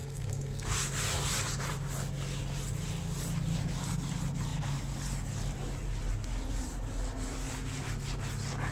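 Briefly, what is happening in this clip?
Stiff brush scrubbing a wet, soapy tiled floor in rapid, uneven back-and-forth strokes, over a steady low hum.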